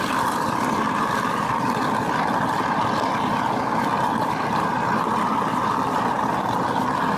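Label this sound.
garbage disposal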